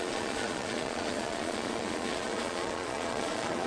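Motorboat engine running steadily, heard from on board, with a steady hum over an even hiss of water and air.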